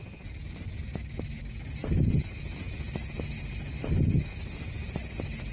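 Cicadas singing in a dense, high, steady buzzing chorus, with three low thuds about two seconds apart.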